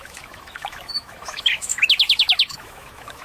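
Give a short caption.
Common nightingale singing.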